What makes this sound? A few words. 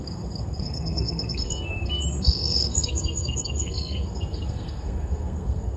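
birds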